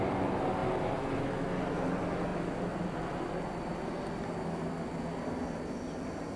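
SEPTA electric multiple-unit commuter train running along the track: a steady hum of traction motors and wheels on rail that slowly eases off.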